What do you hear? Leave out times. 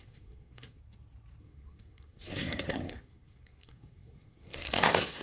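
Scattered crackles and rustling of handling at the pond edge while a hooked fish is lifted out on a pole line.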